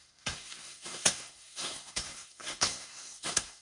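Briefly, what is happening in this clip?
Dry corn stalks being hacked with a short knife and pulled down by hand, the brittle leaves and husks crackling and rustling.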